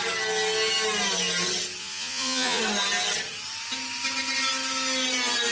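Small pneumatic cut-off tool whining as it cuts through the steel floor of a pickup bed. Its pitch sags and picks back up, with a brief break about three and a half seconds in.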